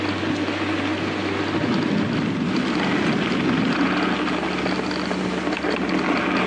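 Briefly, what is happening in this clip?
Mountain bike rolling fast downhill on a gravel road: a steady rush of tyre noise on loose dirt.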